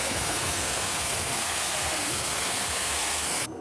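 Water pouring and splashing onto stones, a steady loud rush that cuts off abruptly just before the end.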